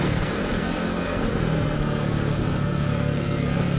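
Motorcycle engine running steadily while riding in traffic, a continuous low hum mixed with wind and road noise on the bike-mounted camera.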